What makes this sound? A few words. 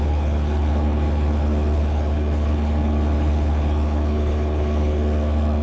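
aircraft engine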